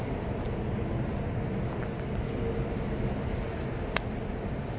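Steady low outdoor rumble with a faint hum running through it, and one sharp click about four seconds in.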